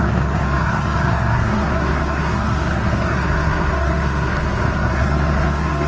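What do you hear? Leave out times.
Diesel tractor engine running steadily, heard close up.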